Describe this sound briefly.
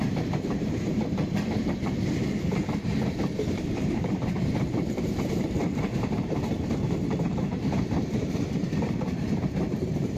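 The Transcantábrico, a locomotive-hauled train of passenger coaches, passes close by on the rails.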